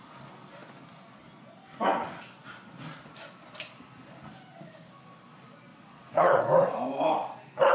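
Soft-coated wheaten terrier barking: a single bark about one and a half seconds in, then a run of loud barks near the end.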